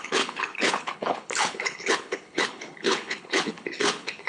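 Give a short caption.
Close-miked eating of jajangmyeon with spicy kimchi: rapid wet chewing and crunching of kimchi.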